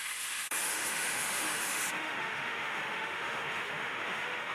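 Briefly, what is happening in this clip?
Rotary log-debarking drum running with eucalyptus logs tumbling inside it, wood knocking on wood and on the steel walls in a dense, continuous clatter.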